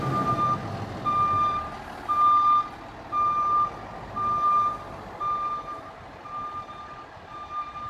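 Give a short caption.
Fire engine (2019 Rosenbauer Commander pumper) backing up.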